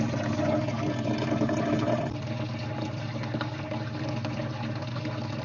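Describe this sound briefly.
Water running steadily.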